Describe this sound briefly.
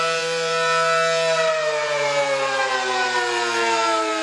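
ACA Allertor 125 outdoor warning siren sounding the wail (attack) signal.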